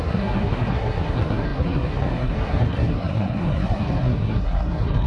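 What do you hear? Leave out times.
Kawasaki Z900's inline-four engine running under way at a steady note for most of the stretch.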